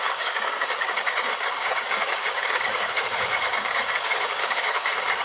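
Venturi fertilizer injector on a drip-irrigation line running under suction: a steady hiss of water rushing through it as it draws fertilizer solution up the suction hose.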